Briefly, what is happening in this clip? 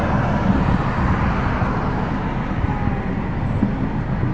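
A vehicle passing close by.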